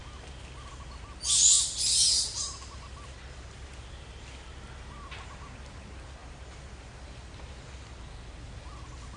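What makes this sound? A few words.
birds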